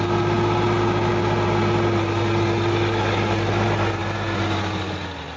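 Sonalika DI 50 RX tractor's diesel engine running steadily as the tractor drives through muddy ground, its pitch dipping and its level dropping as it eases off near the end.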